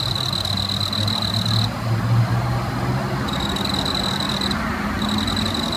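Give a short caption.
Cricket trilling: one steady, high, continuous trill that breaks off briefly a few times, over a faint low rumble.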